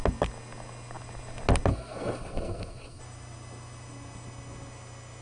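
Handling noise as the camera is turned around and set down: a quick run of sharp knocks, a loud thump about one and a half seconds in, then rustling that dies away.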